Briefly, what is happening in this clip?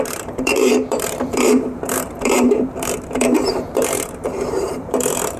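A hand wrench turning a bolt out of the IBM z890 processor module's heavy metal backplate.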